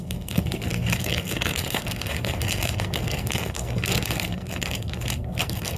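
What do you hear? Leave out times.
Plastic bag crinkling and rustling as it is handled, with many small clicks throughout, over a low steady hum.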